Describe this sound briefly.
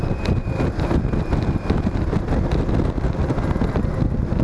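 Cruiser motorcycle being ridden at a steady road speed. Wind rushes over the microphone along with road noise, and a faint engine note rises and falls slightly underneath.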